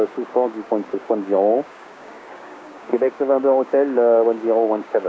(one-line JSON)
{"title": "Avenue Camille Flammarion, Toulouse, France - radio wave", "date": "2021-05-27 18:10:00", "description": "astronomical observatory\nradio wave scanner, Blagnac airport track\nCaptation : Uniden UBC 180 XLT / Diamond RH795 / Zoom H4n", "latitude": "43.61", "longitude": "1.46", "altitude": "195", "timezone": "Europe/Paris"}